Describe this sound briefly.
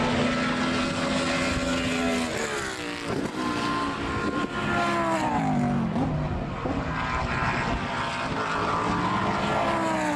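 GT race cars passing one after another at speed, several engine notes overlapping, each falling in pitch as the car goes by.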